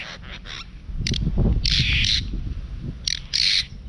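Birds giving a series of short, harsh squawking calls, about five of them spread across a few seconds.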